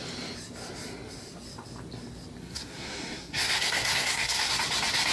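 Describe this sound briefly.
Sandpaper rubbed over an epoxy-coated tumbler, sanding imperfections out of a decal: two spells of scratchy sanding.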